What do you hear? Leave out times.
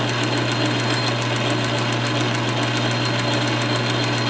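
South Bend metal lathe running under a facing cut.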